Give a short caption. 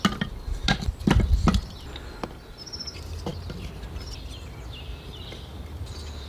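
Split beech and ash logs and kindling being set down and stacked in a rusty iron fire bowl: scattered wooden clunks and knocks of wood on wood and wood on metal, over a low background rumble.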